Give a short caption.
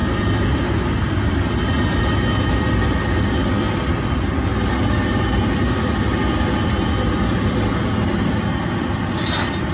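Wirtgen W 120 CF compact cold milling machine at work: a steady heavy diesel and grinding din as its drum cuts asphalt and the conveyor pours the millings into a dump truck.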